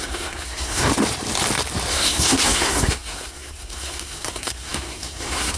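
Cucumber leaves rustling and crinkling as a hand pushes through the vines close to the microphone, in several irregular rustles, the loudest about two and a half seconds in.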